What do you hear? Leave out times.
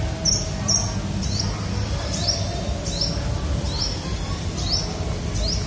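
A bird chirping over and over: a few short high chirps.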